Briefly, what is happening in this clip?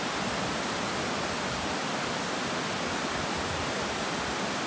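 Water pouring down a stepped stone weir into the pool below, a steady rushing with no change.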